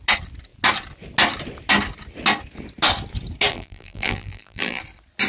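Footsteps crunching on gravel and dry stony ground at a walking pace, about two steps a second, stopping shortly before the end.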